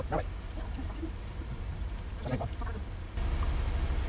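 Short appreciative "mm" sounds from people chewing food, twice, once near the start and once about two and a half seconds in. A steady low rumble in the car cabin runs under them.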